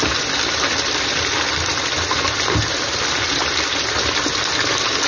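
Blended tomato sauce with onions simmering in oil in a wok: a steady bubbling sizzle as the sauce cooks down.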